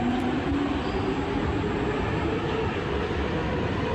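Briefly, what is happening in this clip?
Kawasaki Heavy Industries C151 metro train approaching and pulling into an elevated station. Its rumble grows steadily louder, with whining tones that shift in pitch over it.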